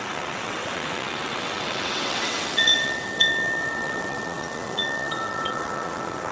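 Wind chimes ringing: a few clear metal tones struck about three seconds in and again near five seconds, each ringing on, over a steady rush of surf.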